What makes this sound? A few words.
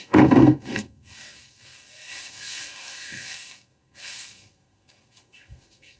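hand rubbing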